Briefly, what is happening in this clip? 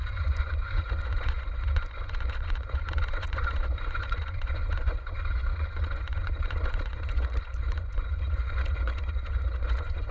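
Steady low rumble of a six-dog racing cart rolling fast over a rough dirt forest trail, with wind on the microphone and scattered light clicks and rattles from the cart.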